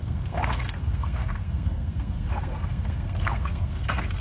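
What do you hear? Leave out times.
Hooked fish splashing and thrashing at the water surface in short, irregular bursts while being played toward a landing net, over a steady low rumble of wind on the microphone.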